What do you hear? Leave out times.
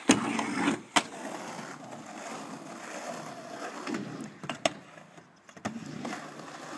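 Skateboard wheels rolling over asphalt and skatepark ramps, with sharp clacks of the board popping, hitting the ramps and boxes, and landing, many times over.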